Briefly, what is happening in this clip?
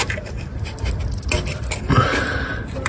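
A small metal pick clicking and scraping against the oil filter housing as it pries the old rubber seal out of its groove.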